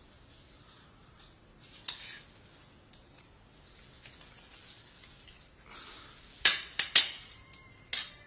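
A metal spoon clinking against a metal pan as food is scooped out: one clink about two seconds in, a quick run of three a few seconds later, then one more.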